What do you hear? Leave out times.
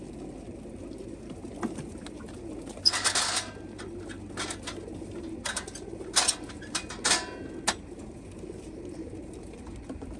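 Many racing pigeons cooing in the crates of a pigeon transport trailer, a continuous low murmur.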